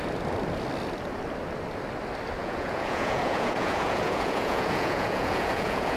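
Ocean surf washing up onto a sandy beach, a steady wash that swells louder about three seconds in.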